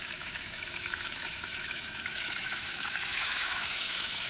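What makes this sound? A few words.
frying fish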